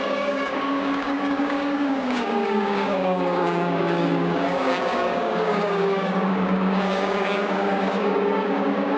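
DTM touring cars' V8 racing engines running through a corner, several engine notes overlapping, with one dropping in pitch from about two and a half to four and a half seconds in.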